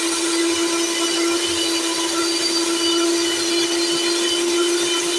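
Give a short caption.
Electric hand mixer running at a steady speed, its twin beaters whisking egg whites into a froth; the motor gives a constant hum that holds one pitch throughout.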